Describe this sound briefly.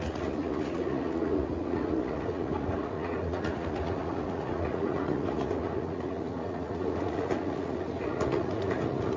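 Ridable miniature railway train rolling along its track: a steady rumble of wheels on the rails with scattered clicks.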